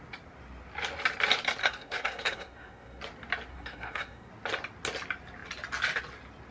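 Makeup items clicking and clattering together as they are rummaged through by hand while searching for an eyeliner: a run of quick, irregular taps and rattles.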